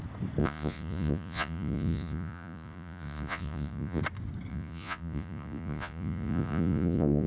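Kitchen knife chopping raw purple yam on a metal tray: irregular sharp clicks and knocks of the blade, over low rustling handling noise that grows louder near the end.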